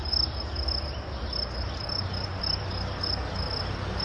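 A cricket chirping steadily: short, high chirps at one pitch, about three a second, over a low steady rumble.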